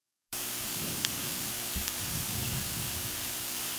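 A steady burst of static-like noise with a low hum under it, cutting in abruptly about half a second in and cutting off abruptly at the end, with two faint clicks in the first half.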